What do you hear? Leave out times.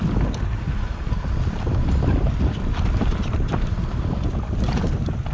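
Wind rushing over the microphone and tyres rolling fast on a dirt forest trail during an e-mountain-bike descent, with a constant run of small rattles and knocks from the bike over bumps, roots and stones.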